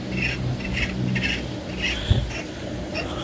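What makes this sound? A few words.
bird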